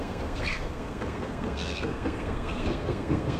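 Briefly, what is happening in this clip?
Steam locomotive working past at slow speed.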